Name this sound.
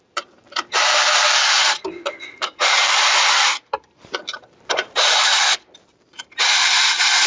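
cordless ratchet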